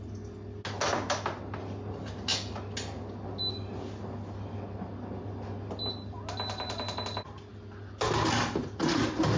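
Electric pressure cooker (Instant Pot) being set to cook: a few clicks, single short high beeps from its control panel, then a quick run of beeps as the buttons are pressed. A loud clatter of hard knocks comes near the end.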